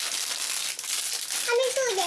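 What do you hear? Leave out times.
Plastic instant-ramen packet crinkling as it is handled and pulled open.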